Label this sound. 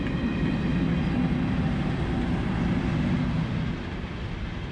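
train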